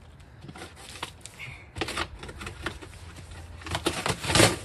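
Plastic packaging and cardboard rustling and scraping as packing is cut and pulled away, with irregular small clicks and a louder rustle about four seconds in.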